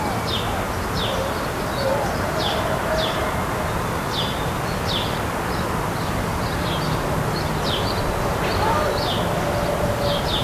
Sunny day outside Dia soleado exterior
Sunny day outdoor in spring in a city